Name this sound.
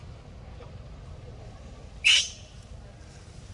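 monkey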